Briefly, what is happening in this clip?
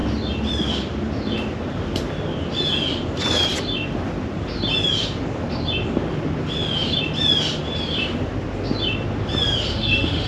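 Wild birds calling: short, sharp calls repeated again and again, a few louder than the rest, over a faint steady low hum.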